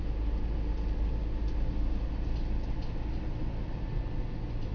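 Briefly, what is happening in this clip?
Interior noise on the upper deck of a Volvo B9TL Wright Gemini double-decker bus on the move: a loud, steady low rumble of the diesel engine and the road.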